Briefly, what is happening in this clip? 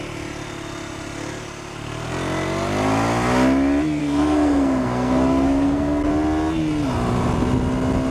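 A KTM 125 Duke's single-cylinder 124.7 cc engine under way.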